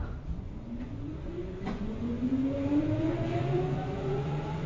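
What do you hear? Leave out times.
Keikyu 800 series electric train with Mitsubishi field-chopper control, heard from on board pulling away from a station: the traction motors and gears whine in several tones that climb steadily in pitch as the train gathers speed, over a low running rumble.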